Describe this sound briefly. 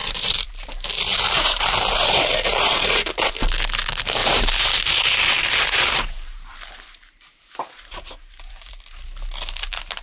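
Hook-and-loop (Velcro) circle patches being peeled off a hook-and-loop board one after another.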